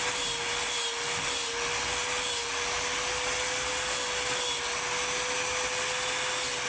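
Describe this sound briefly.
Angle grinder running steadily with a high whine, grinding water buffalo horn against its abrasive disc with a rasping hiss.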